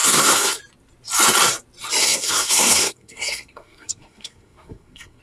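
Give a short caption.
Noodles of jjamppong being slurped: about six slurps of different lengths.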